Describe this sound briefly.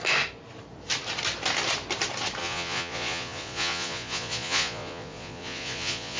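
Parchment paper rustling and crinkling as hands fold it over and press it flat on a table, with a few sharp taps and knocks.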